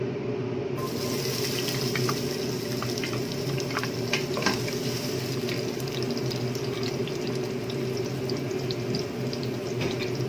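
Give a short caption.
A steady low hum runs throughout.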